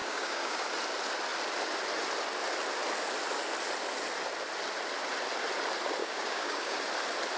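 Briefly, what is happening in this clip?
Mountain river rapids rushing over rocks in whitewater pocket water.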